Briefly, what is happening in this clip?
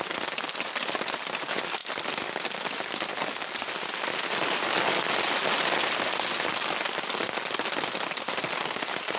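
Heavy rain falling steadily, with a few sharp clicks.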